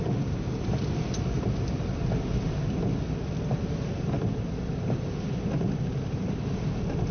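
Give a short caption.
Car driving on a wet road in rain, heard inside the cabin: a steady low rumble of engine and tyres with rain noise over it.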